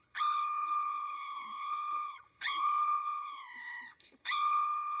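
A puppy howling: three long, high howls, each rising quickly at the start and then held for one to two seconds, with short breaks between them.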